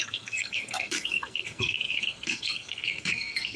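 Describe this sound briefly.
Hot oil in a large wok crackling with scattered pops and clicks.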